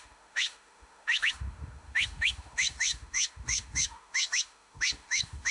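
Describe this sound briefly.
A bulbul calling.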